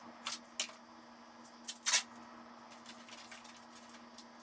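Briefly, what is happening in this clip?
Sheathing tape pulled off its roll in short tearing rips, many times at irregular intervals, as it is laid along wooden boards. A steady low hum runs underneath.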